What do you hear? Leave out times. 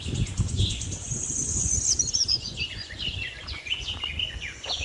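Birds chirping and singing almost continuously, with rapid high calls overlapping one another.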